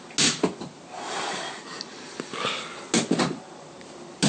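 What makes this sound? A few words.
belt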